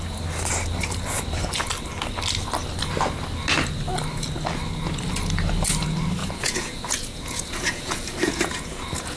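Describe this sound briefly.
Close-miked eating of chicken curry with rice by hand: chewing, wet mouth clicks and lip smacks, with fingers squelching rice and curry on metal plates.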